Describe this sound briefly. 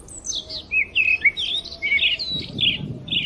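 A songbird singing a quick, varied run of short chirps and whistled notes.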